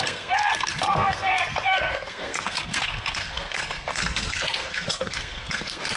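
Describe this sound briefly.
Airsoft guns firing in rapid full-auto bursts: a fast rattle of shots that starts and stops repeatedly, with several louder bursts among quieter ones.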